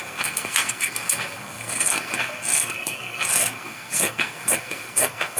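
Scissors cutting through blouse fabric: a faint, irregular run of short blade snips and clicks, with brief rasps of the cloth being sheared and handled.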